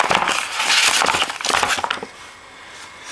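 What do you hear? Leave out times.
Cardboard shipping box being pulled open by hand.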